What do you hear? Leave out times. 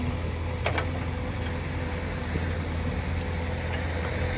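CASE 851EX backhoe loader's diesel engine running steadily as the backhoe digs.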